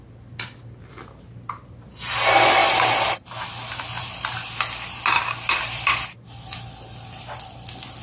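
Thick date paste scraped with a spoon from a ceramic bowl into hot melted butter in a pan: a few light spoon clicks, then sizzling starts about one and a half seconds in, loudest for about a second as the paste hits the fat. It goes on more quietly, with sharp taps of the spoon against the bowl.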